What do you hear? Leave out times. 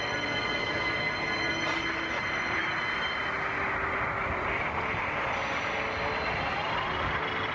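Anime soundtrack effect.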